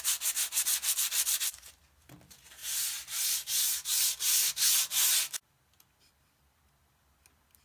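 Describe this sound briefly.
Hickory axe handle being sanded by hand with a sanding block, in rapid, even back-and-forth strokes.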